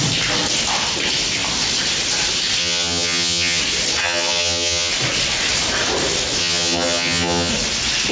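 Heifer rubbing her head and neck against a metal headlock feed fence to scratch an itch, the fence scraping and rattling, with two louder clanks about four seconds in and near the end. A steady hiss of rain runs underneath.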